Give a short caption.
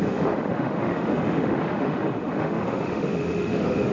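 Riding noise on a motorcycle.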